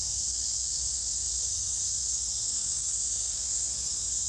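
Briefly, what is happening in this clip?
A dense, steady high-pitched insect chorus.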